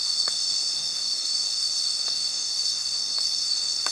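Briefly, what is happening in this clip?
Steady, high-pitched chorus of insects, many tones sounding at once without a break.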